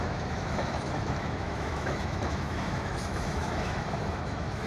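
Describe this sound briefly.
A freight train of boxcars rolling past: the steady noise of steel wheels running on the rails and the cars rattling.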